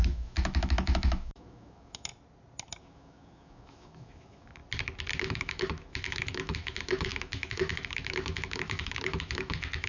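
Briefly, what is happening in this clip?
Mode Sonnet mechanical keyboard typed on at a steady pace: a dense clatter of keystrokes from Glorious Panda tactile switches under PBT keycaps. The carbon fiber plate build is heard first.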